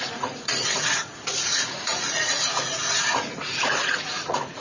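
Metal spatula stirring a watery egg and cauliflower curry in a metal kadhai, scraping along the pan and knocking against its side several times.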